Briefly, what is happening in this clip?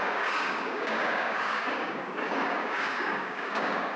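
Hockey puck passed back and forth between two sticks.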